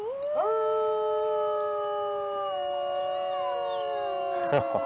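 People howling in imitation of wolves, hands cupped to their mouths, to start a howling exchange with a wolf pack. Several long, steady howls overlap, entering one after another and sliding down in pitch near the end, with a couple of sharp knocks shortly before the end.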